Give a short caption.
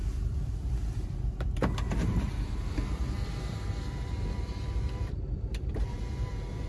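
Power sunroof on a 2004 Lexus LX470 sliding open: a clunk.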